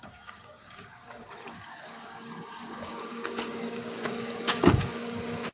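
Steady engine hum holding one pitch and growing louder, with a couple of sharp knocks about four and a half seconds in; the sound cuts off suddenly near the end.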